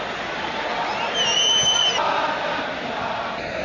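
Football stadium crowd: a steady background of crowd noise, with a short high whistle about one and a half seconds in.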